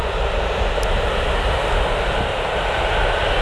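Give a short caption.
Jet airliner engines running loud and steady: a broad rush of engine noise with a low rumble beneath and faint whining tones.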